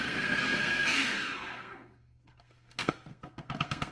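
Food processor running, cutting butter into flour and salt for pie crust; about a second in it is switched off and its motor spins down with a falling whine. Near the end comes a quick run of clicks and knocks.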